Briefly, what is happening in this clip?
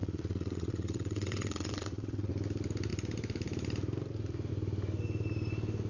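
Yamaha Aerox 155 scooter's single-cylinder engine running through an aftermarket HGM stainless exhaust with the silencer insert fitted, heard while riding.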